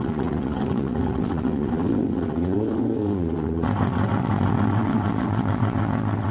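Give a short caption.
Twin-turbo V8 of an Outlaw 10.5 drag-racing Mustang running at idle.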